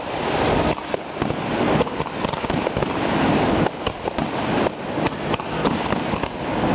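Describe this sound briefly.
Fireworks display going off: a continuous barrage of rockets and aerial shells, bang after bang with crackle between, rising and falling in intensity without a break.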